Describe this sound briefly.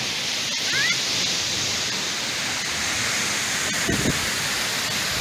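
Waterfall rushing: a steady, unbroken wash of falling water.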